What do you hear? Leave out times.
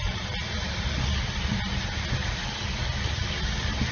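Beef steaks and an onion slice sizzling as they fry in hot oil in a pan: a steady hiss with scattered small crackles and pops.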